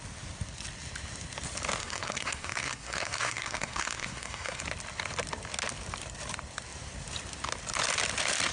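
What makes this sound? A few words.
food packet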